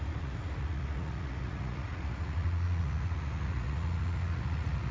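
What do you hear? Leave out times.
Heavy diesel machinery running steadily: a cold milling machine and its support trucks at work on the asphalt.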